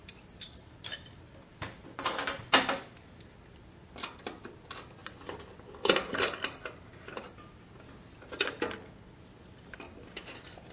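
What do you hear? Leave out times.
Ratcheting wrench clicking as a bolt beside the battery is turned.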